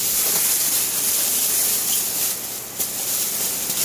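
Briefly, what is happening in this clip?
Thin plastic shopping bags crinkling and rustling as they are handled, in uneven bursts, with a few dull knocks and a steady low hum underneath.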